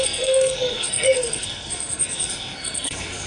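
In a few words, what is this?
rooster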